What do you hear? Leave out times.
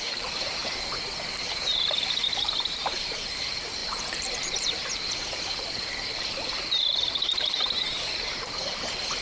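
Jungle pond ambience: a steady high-pitched insect hum.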